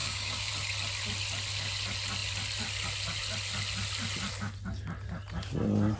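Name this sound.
running water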